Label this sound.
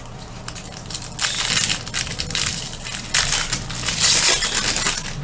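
card pack wrapper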